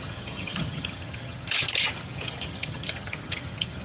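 Small plastic toy packet crinkling faintly as it is handled, with one brief louder crinkle a little under two seconds in.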